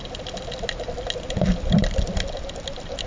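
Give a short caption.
Underwater sound picked up by a submerged recorder: a constant fine crackle of clicks over a steady, wavering buzz, which the uploader takes for the fish making noise.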